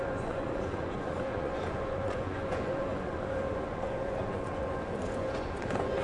Entering the large hall of the „Fernbahnhof“ at Frankfurt Airport. The echos in this space have a kind of psychodelic effect. There are not many people, the ticket counter is open but very reduced...
Hessen, Deutschland, 24 April 2020, ~17:00